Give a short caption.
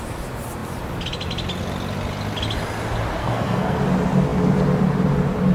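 Outdoor traffic ambience.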